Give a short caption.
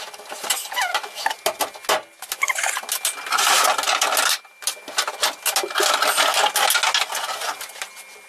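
A front-loading washing machine being manoeuvred and pushed back into place: irregular knocks, rattles and scraping.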